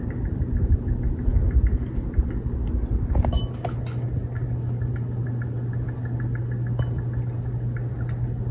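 Harbor Breeze Grace Bay ceiling fan running with a steady motor hum and light, irregular clicking, which the owner puts down to the bearings. A brief clatter comes about three seconds in.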